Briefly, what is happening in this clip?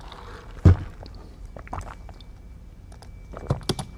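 Handling noise near the microphone: faint scattered clicks and knocks.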